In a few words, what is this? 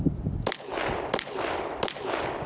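gunshots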